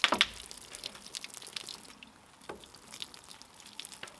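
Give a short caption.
Water trickling and splashing from the spigot of a plastic water jug while cookware is rinsed under it, with scattered clinks and knocks.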